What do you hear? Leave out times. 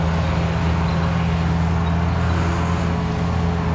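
Bobcat 873 skid steer's diesel engine running steadily, driving a quick-attach EZ Mow 72-inch brush cutter as it mows grass and undergrowth. A steady drone at an even level, with a few faint ticks from the cutting.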